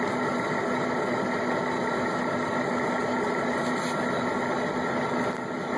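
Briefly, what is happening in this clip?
Semi-truck pulling a multi-axle tanker trailer at road speed: a steady engine drone with a constant low hum under even road and wind noise.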